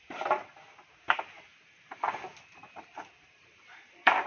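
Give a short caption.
Sawn waru-wood planks clattering against each other as they are handled and dropped onto a stack: a string of irregular wooden knocks.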